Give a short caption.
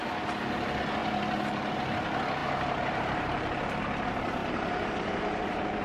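Diesel engines of parked fire trucks idling steadily.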